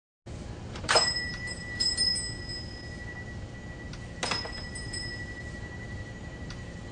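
Silence, then a low room hum comes up about half a second in. A sharp metallic clink about a second in leaves a clear bell-like ring hanging for several seconds, followed by a couple of lighter clinks and a second clink with its own ring near the middle.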